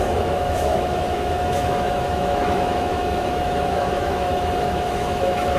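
Metal fabrication shop machinery running with a steady drone and a constant mid-pitched whine, with a few faint clicks.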